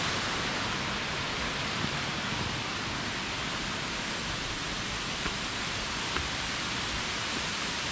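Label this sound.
river rapids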